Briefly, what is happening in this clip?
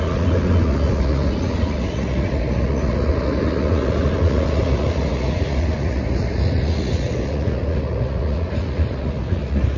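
Freight train cars (tank cars, covered hoppers and well cars) rolling past, a steady rumble of steel wheels on rail.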